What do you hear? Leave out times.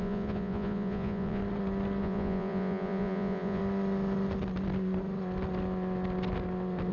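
Honda CBR600RR's inline-four engine heard from on board at speed, holding a high, steady note over wind rush on the microphone.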